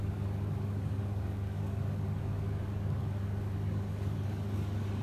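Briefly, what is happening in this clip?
A steady low hum that holds unchanged throughout.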